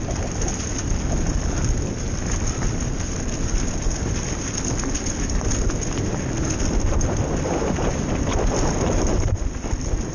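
Mountain bike rolling fast down a dirt and gravel trail: tyre rumble and crunch with the bike's parts rattling and clicking over bumps, and wind buffeting the microphone. The jolts get louder near the end.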